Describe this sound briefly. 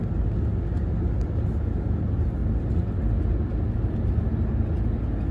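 Route bus driving, heard from inside the cabin.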